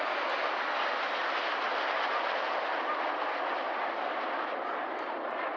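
BAE Hawk T1 jets in close formation, their Adour turbofan engines giving a steady rushing jet noise that eases slightly near the end.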